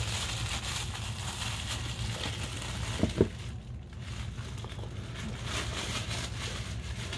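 Small toy wrappers of paper and plastic being torn open and handled by hand, a dense run of crinkles with a short break about four seconds in.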